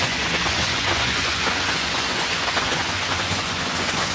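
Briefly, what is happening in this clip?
Steady rain falling, with many small drop ticks through an even hiss.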